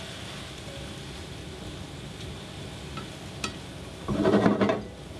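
Diced onion, scallion and sweet pepper sizzling steadily in oil in a nonstick frying pan, with a few light clicks. About four seconds in, a slotted spatula stirs the vegetables around the pan in a louder burst lasting about a second.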